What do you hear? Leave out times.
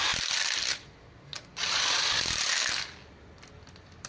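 A power driver runs in the camshaft-cover bolts on a Fiat 1.3 Multijet cylinder head, one bolt at a time.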